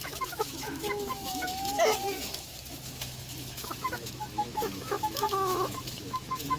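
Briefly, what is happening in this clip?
A flock of Hmong mix chickens clucking.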